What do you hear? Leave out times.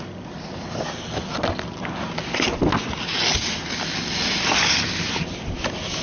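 Pages of a paper service manual being leafed through and the book being shifted, with rustling paper and scattered light knocks and clicks.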